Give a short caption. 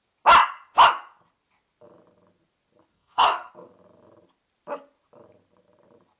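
A Shih Tzu puppy barks in sharp yaps, about eleven in all, some single and some in quick pairs, with low growls between them. The barking is agitated protest at being stuck in an empty bathtub.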